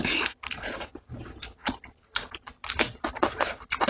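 Close-up eating sounds: wet chewing and crunching of spicy chicken-feet curry, with fingers squelching through curry-soaked rice. A brief noisy rustle opens it, then comes an irregular run of short, sharp smacks and crunches.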